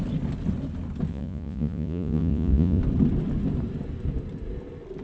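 Rail bike rolling along old rusty rails: its wheels rumble on the track, with scattered clicks and a wavering whine, fading somewhat near the end.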